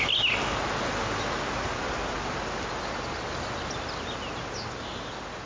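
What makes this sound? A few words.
songbird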